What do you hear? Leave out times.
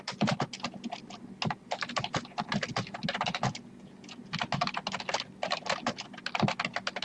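Light typing on a computer keyboard, in quick bunches of key clicks with short pauses between them.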